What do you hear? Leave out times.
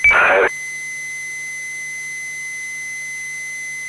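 Steady high, beep-like tone over a faint low hum on a live amateur-radio receiver feed.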